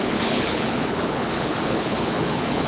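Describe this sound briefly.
Steady loud rushing machinery noise with a low hum underneath.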